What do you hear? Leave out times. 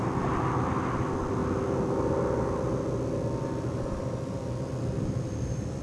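Avid light aircraft's engine and propeller droning steadily as the plane flies a short-field approach over the trees.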